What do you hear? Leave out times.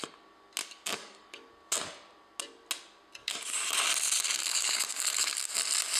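Manual arc welding with a Zeller 480 aluminium-silicon stick electrode on thin aluminium over steel. First comes a run of short, sharp, irregular cracks as the arc catches and breaks.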